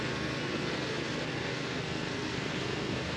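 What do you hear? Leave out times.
Honda Super Cub 110 Pro's small single-cylinder four-stroke engine running steadily, under an even hiss of wind and road noise.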